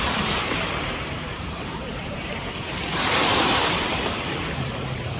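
Small sea waves washing against the shore, with wind rumbling on the microphone; the wash swells louder about three seconds in.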